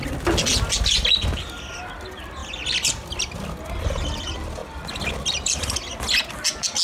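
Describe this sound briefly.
A flock of budgerigars chirping and warbling, in busy bursts of chatter with many short clicks between.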